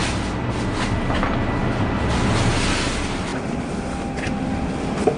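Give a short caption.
Steady machinery hum and hiss of a kitchen, with a few sharp knocks and handling sounds from hands and a knife working raw fish on a plastic cutting board.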